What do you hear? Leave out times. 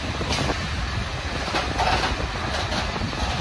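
Container freight train's flat wagons rolling past at close range: a steady rumble and rattle, with irregular wheel clicks over the rail joints.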